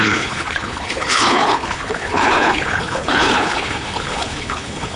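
A swimmer splashing through the water in four short bursts about a second apart, with a brief voice sound at the first.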